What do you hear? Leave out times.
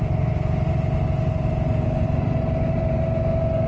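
Small engine driving a hose spray rig's pump, running steadily with a constant whine over a low hum.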